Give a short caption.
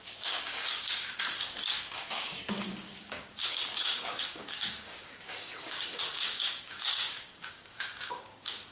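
A plastic 3x3 speedcube being turned fast by hand during a timed solve: a dense, continuous clicking rattle of layer turns, broken by a few brief pauses.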